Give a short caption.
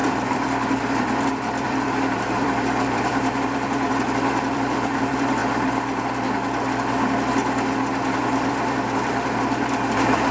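Drill press running, its bit cutting into a stainless steel flat bar clamped in a cross-slide vise: a steady motor hum with the sound of drilling.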